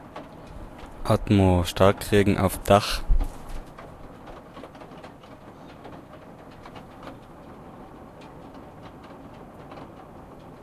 Raining on a roof window recordet with my Zoom H4n Pro field recorder